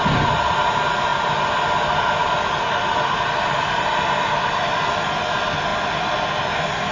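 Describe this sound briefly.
Ozito electric heat gun running steadily, a constant rush of hot air blown onto a polyethylene strip held in pliers to soften it for plastic welding.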